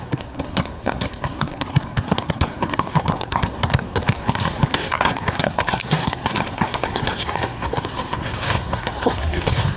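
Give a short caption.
Hoofbeats of a Spotted Saddle Horse, a gaited horse, moving along a gravel lane under a rider: a steady, quick run of clip-clopping strikes.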